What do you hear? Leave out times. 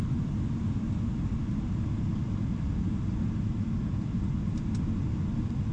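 Jet airliner cabin noise heard from a window seat: a steady low rumble of engines and airflow that does not change.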